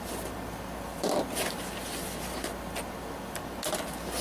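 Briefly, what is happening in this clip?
Hands opening and rummaging in a fabric gear pouch: several short clicks and rustles.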